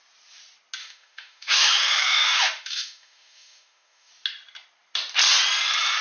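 Cordless power tool spinning out the 10 mm bolts of a CVT's lower pan: two runs of about a second each, one about one and a half seconds in and one near the end, its pitch rising slightly during each run. Light clicks of the socket and bolts come between the runs.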